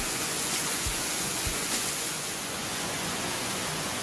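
Small waterfall splashing down onto rocks: a steady rush of falling water. There are three brief low thumps in the first two seconds.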